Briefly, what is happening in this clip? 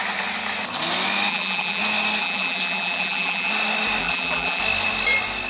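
Countertop blender: a couple of knocks as the jar goes onto the base.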